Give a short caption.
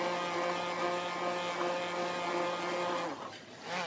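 Hand-held electric stick blender running at a steady whir in a stainless steel mug, whipping milky coffee into froth.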